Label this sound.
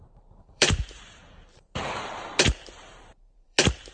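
rifle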